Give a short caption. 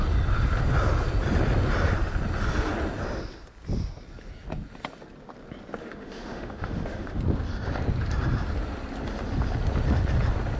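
Mountain bike descending a dirt and gravel bike-park trail at speed: wind buffeting the mounted camera's microphone over the tyres rumbling on the ground, with frequent small rattles from the bike.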